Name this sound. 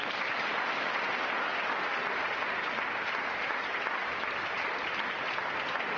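audience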